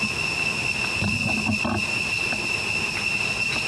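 Steady high-pitched insect drone in the forest, one even tone with a fainter higher one above it. A few soft low knocks and rustles come between about one and two seconds in.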